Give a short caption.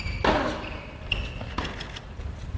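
Tennis rally on an indoor hard court.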